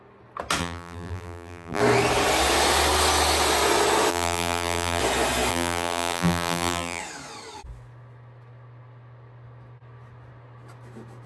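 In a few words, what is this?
power saw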